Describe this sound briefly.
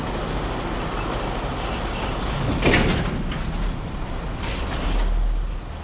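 Semi-truck tractor running, with a steady noisy rush that includes wind on the microphone.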